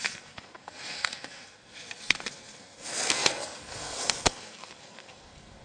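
Skis scraping and carving across hard-packed snow through a run of slalom turns, in repeated hissing surges. A few sharp clacks in the middle of the run sound as the skier's body and poles strike the slalom gate poles.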